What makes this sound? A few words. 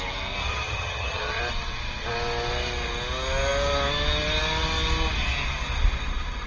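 moped engine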